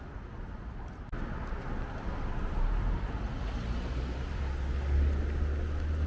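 City street traffic noise, with a passing vehicle's low engine rumble swelling up and easing off. The background steps up abruptly about one and a half seconds in.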